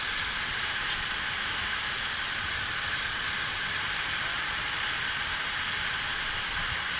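Steady rushing of river water, a constant hiss with a low, uneven rumble underneath.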